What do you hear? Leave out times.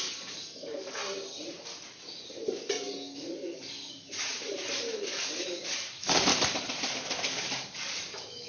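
American Saint fancy pigeons cooing: low, rolling coos repeated again and again, over light clicking and scratching.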